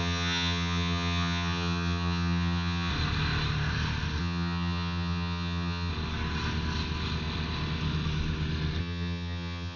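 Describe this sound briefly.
An engine running steadily.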